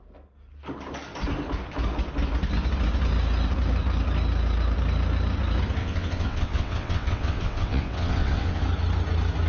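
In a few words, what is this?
tractor engine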